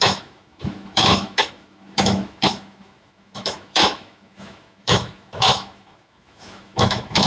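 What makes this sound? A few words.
induction sealer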